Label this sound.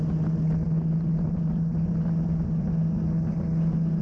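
motorcycle engine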